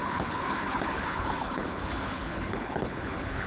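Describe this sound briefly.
Fireworks going off: a string of sharp bangs and pops at irregular intervals.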